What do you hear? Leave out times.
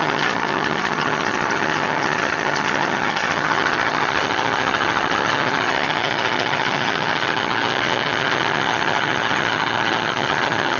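Shifeng SF350L compact tractor's diesel engine running while it pulls a rotary tiller through the soil.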